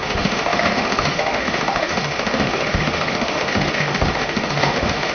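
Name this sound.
hand whipper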